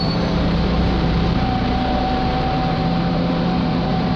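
A standing train's engine idling steadily: a low hum with a thin, steady higher whine over it.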